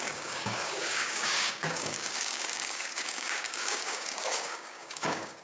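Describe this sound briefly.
Packaging rustling and crinkling as a device is pulled from its cardboard box out of a foam sleeve and a plastic bag.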